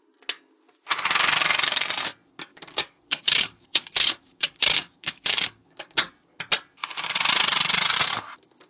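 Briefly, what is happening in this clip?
Small magnetic balls clicking as they snap together one by one while a hand builds a flat panel of them.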